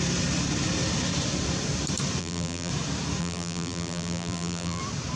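Low, steady engine drone of a passing vehicle, slowly fading away, with two sharp clicks in quick succession about one and a half seconds in.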